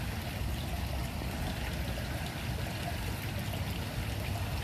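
Steady, fairly quiet rushing background noise with no distinct events.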